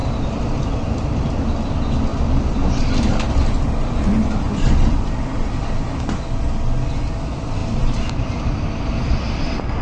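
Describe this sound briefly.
Inside a new articulated city bus on the move.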